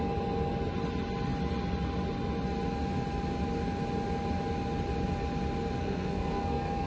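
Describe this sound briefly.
Steady engine noise of an Ilyushin Il-76's four turbofan engines on the landing approach, heard from inside the aircraft, with a constant whine over a steady rush.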